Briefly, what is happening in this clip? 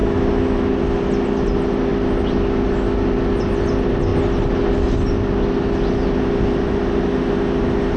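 A vehicle's steady running noise: a constant engine hum over a low rumble, holding unchanged throughout.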